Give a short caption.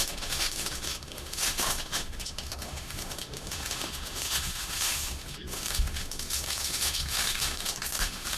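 Crinkling and rustling of card packaging and plastic as sports trading cards are handled and sorted, with irregular small crackles and clicks throughout and a few louder ones.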